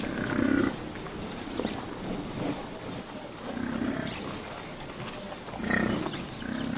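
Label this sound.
animal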